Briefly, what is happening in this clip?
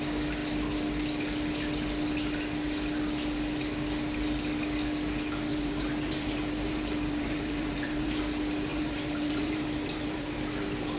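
Aquarium water bubbling and dripping steadily at the filter, over a constant low hum.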